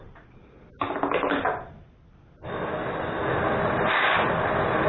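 Gas torch lit with a sharp pop, sputtering and crackling for a moment, then burning with a steady hiss that swells louder about four seconds in, as it heats a rusted plough share bolt.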